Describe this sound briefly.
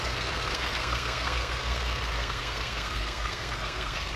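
Water from a small pondless waterfall spilling over a rock ledge and running down a shallow pebble-and-boulder stream.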